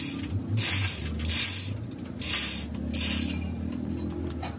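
Five short hissing bursts of compressed air, each under half a second, in quick succession over the first three and a half seconds, over a low steady hum.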